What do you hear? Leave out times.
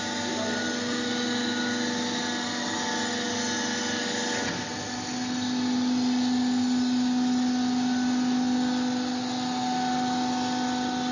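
Plastic injection moulding machine running with a steady multi-tone machine hum.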